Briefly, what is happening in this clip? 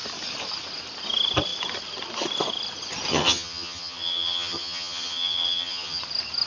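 Steady high-pitched chorus of insects.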